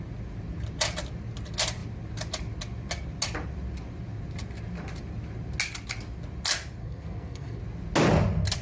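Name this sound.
rifle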